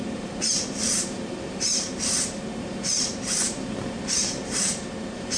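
Dynamixel servos in a robot leg whirring in short, high-pitched bursts as the leg cycles through its stepping motion. The bursts come in pairs about half a second apart, and each pair repeats roughly every second and a quarter. There is one sharp click near the end.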